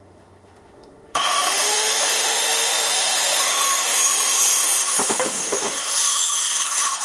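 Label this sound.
circular saw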